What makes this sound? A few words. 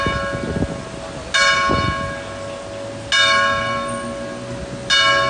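church bell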